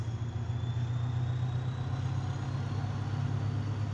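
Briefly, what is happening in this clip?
SU42 diesel locomotive hauling passenger carriages past at speed: a steady low engine drone grows louder as it approaches.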